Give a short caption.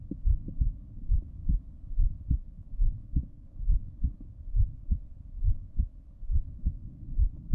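A person's heartbeat, recorded close up: a steady, regular run of low thumping beats.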